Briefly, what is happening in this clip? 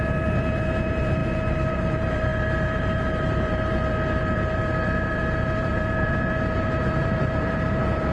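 Helicopter cabin noise in flight.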